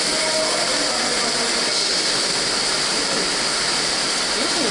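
Steady rush of the Neglinka underground river flowing through its collector tunnel.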